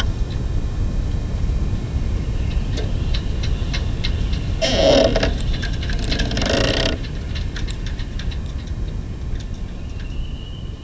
workum, het zool: marina, berth h - the city, the country & me: marina, sailing yacht, plastic box
contact mic on plastic box
the city, the country & me: july 9, 2011